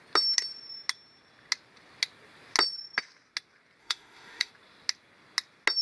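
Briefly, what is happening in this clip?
Steel hammer striking stone while splitting rock.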